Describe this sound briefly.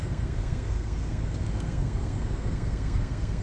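Steady low rumble of road and wind noise inside a car moving at speed, mostly tyre noise.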